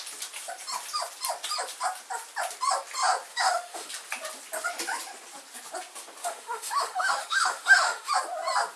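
Newborn German shorthaired pointer puppies squeaking and whimpering while they nurse, a busy overlapping run of short high squeaks that starts about half a second in.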